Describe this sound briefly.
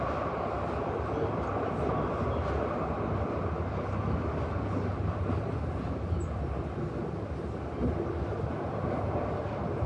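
Glasgow Subway train running through its tunnel, heard from inside the carriage: a steady rumble of wheels on rail with faint clicks here and there.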